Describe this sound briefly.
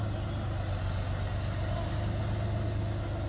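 Heavy tracked vehicle's engine running steadily with a constant low hum, holding the same pitch throughout without revving.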